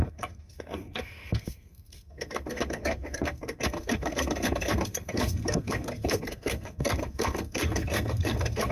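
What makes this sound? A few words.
shifter cable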